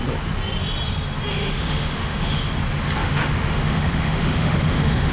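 Steady low rumble of road traffic, growing a little louder near the end.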